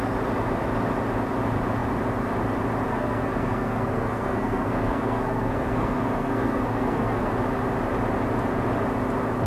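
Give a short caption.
Fiat Uno Economy cruising at highway speed, heard inside the cabin: a steady engine drone over tyre and road noise.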